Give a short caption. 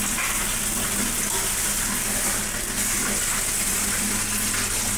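Food sizzling in hot oil in a frying pan on a gas stove, a steady hiss, with a few light clicks scattered through it.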